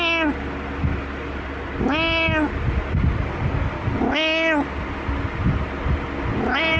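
Domestic cat meowing four times, each meow about half a second long and arching up then down in pitch, the last one shorter; insistent wake-up meows asking for attention.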